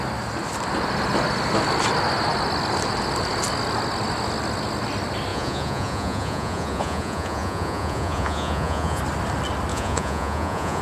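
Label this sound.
insect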